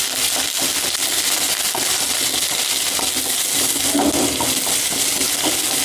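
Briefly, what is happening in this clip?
Chopped onion and green chillies sizzling steadily in hot oil in a stainless steel kadai as they are sautéed, with a wooden spatula scraping and knocking against the pan now and then as it stirs them.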